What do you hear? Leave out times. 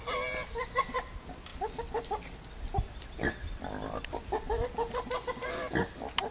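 Small pig grunting in a long run of short, quick grunts.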